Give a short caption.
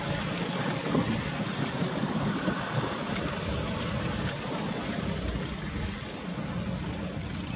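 Diesel engine of an overloaded Isuzu Elf dump truck running steadily as it drives by on a dirt track.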